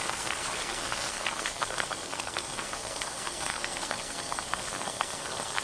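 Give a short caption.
Pot of mussel soup (홍합탕) at a rolling boil: steady bubbling with many small pops and crackles of foam around the mussel shells.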